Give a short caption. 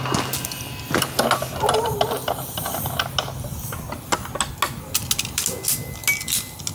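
Stainless steel charcoal grill box and wire grill grate being handled: scattered metal clinks and clatters.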